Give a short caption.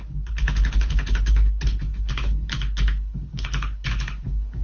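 Typing on a computer keyboard.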